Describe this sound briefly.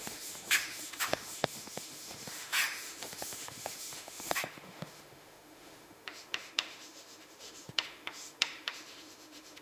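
Chalk writing on a chalkboard: scratchy strokes and sharp taps of the chalk on the board, coming in irregular bunches.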